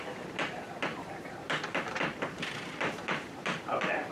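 Chalk tapping and scratching on a blackboard as words are written: an irregular run of short, sharp taps, two or three a second.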